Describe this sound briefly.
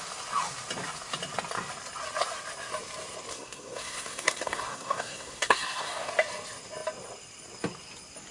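Fried egg sizzling in a small aluminium camping pot on a portable gas stove, with a metal spatula scraping and clinking against the pot as the egg is worked and slid out.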